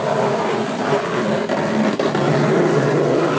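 Zip on a soft fabric pet crate being drawn open, heard as a steady rustling noise with a few faint clicks.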